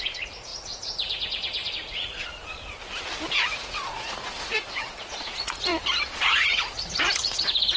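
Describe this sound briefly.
Forest ambience full of bird calls: short high chirps and, several times, rapid chattering trills that come and go.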